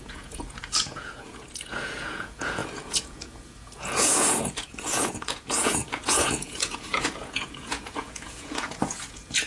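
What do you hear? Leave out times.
Close-miked chewing and wet mouth sounds of someone eating: a steady run of short smacks and clicks, with a few louder, longer noisy bursts.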